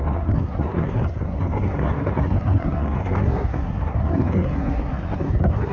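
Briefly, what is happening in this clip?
Steady wind buffeting the microphone over water rushing and splashing along the hull of a Flicka 20 sailboat moving briskly under sail in a fresh breeze, with a few brief louder gusts or splashes.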